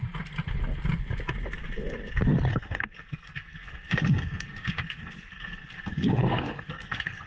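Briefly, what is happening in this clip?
Underwater noise picked up by a diving camera.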